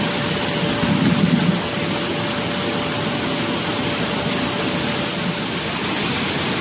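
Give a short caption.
Steady rushing, bubbling water from a stainless-steel bubble vegetable washing machine, air and spray bars churning its tank.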